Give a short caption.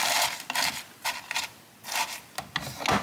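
Paper crinkling and rustling as a brown paper coffee bag is cut open with scissors and handled, in stretches with short pauses, with a few sharp clicks scattered through.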